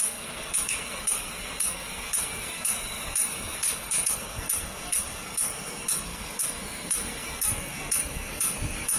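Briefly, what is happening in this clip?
Battery-operated jumping plush puppy toy running.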